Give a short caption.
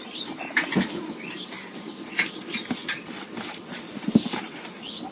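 Close-up eating sounds: wet mouth smacks and chewing, with soft clicks of fingers mixing and scooping rice on a steel plate. They come as a string of short, irregular clicks and smacks.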